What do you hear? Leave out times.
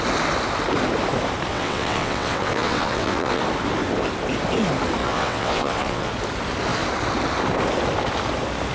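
Shoreline ambience: a steady rush of wind on the microphone with small waves lapping irregularly against a stone seawall.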